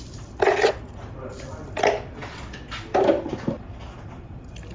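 A few short knocks and taps of a plastic spoon and containers while sugar and seasonings are spooned into a plastic blender jug, the loudest a sharp tap just under a second in.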